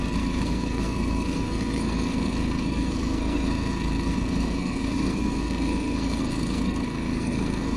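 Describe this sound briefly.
Riding garden tractor with a rear-mounted rototiller, engine running loud and steady, with a thin steady whine.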